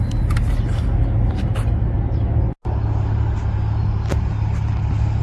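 Steady low outdoor rumble with a few faint ticks. It drops out for an instant about halfway through.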